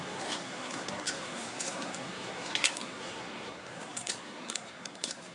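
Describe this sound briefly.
Raw prawn shells crackling and clicking as they are peeled off by hand.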